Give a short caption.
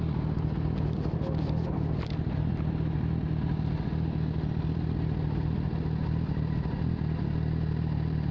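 2015 Kawasaki Z1000's inline-four engine idling steadily through an aftermarket SC Project exhaust, with an even low note.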